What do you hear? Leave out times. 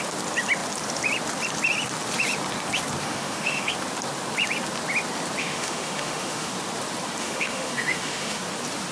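Mallard ducklings peeping: many short, high chirps, faint and scattered, some in quick runs of two or three.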